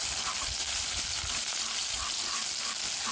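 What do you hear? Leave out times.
Chopped scallions frying in hot oil in a pot, sizzling steadily while chopsticks stir them.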